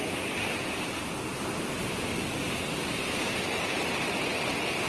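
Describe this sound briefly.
Ocean waves washing in.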